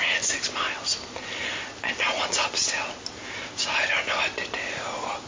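A young man whispering close to the microphone in short, breathy phrases with sharp hissing s-sounds.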